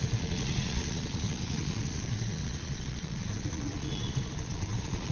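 Vehicle engine running steadily as it travels along a street, a dense low rumble with road noise.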